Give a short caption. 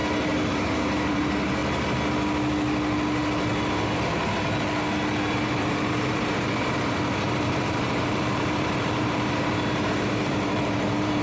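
Large generator engine running steadily at constant speed: a loud, even mechanical din with a steady hum.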